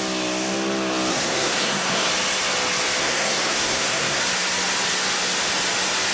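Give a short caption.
Mini pulling tractor's racing engine held at high revs under full load on a pull, a loud, steady drone.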